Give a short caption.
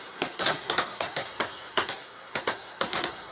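Daytime fireworks barrage (Kerala vedikettu).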